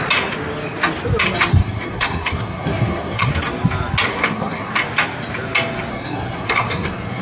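Irregular light metallic clicks and taps as a hose fitting is worked onto the metal pipe of a crop-spray machine's boom by hand, about one or two a second, over a low steady background murmur.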